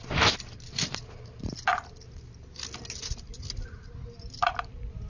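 Pumpkin being cut by hand on a boti, a fixed floor blade. Bangles clink and the cut pieces drop into a steel bowl: a few scattered sharp clinks, two of them with a short metallic ring.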